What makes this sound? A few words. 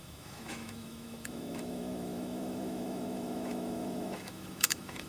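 cat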